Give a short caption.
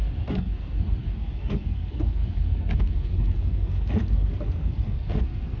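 Car cabin noise while driving in heavy rain: a low, steady road and engine rumble with the hiss of rain on the car.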